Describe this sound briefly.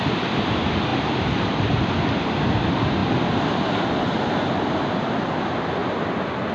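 Small waves breaking and washing up a sandy beach, a steady rushing surf.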